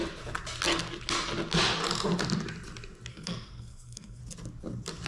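Plastic package of soft-plastic worms being opened and handled on a table: crinkling with sharp taps and clicks for about three seconds, then only scattered faint ticks.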